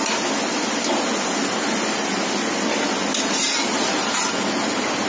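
Perforated steel skimmer scraping and clicking against an aluminium kadai a few times as fried gulab jamun balls are scooped out of hot oil, over a soft, steady sizzle of the oil.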